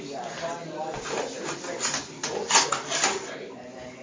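A person drinking tonic water from a can: a few irregular sips and gulps, with low voices in the background.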